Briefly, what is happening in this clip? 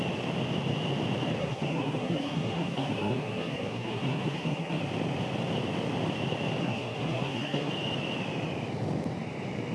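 Motorcycle on the move: a steady rush of wind on the microphone over engine and road noise.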